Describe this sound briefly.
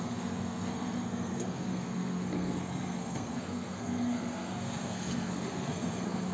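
Heavy diesel machinery of a mining excavator and haul truck running steadily with a continuous low hum.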